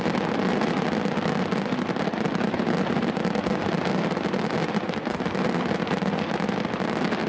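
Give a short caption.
Aerial fireworks bursting in a dense, unbroken barrage.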